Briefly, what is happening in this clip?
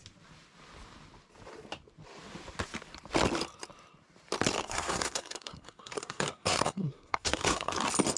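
Gear being handled and loaded.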